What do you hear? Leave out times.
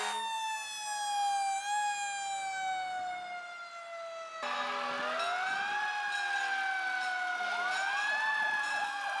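Several fire engine sirens sounding at once, overlapping.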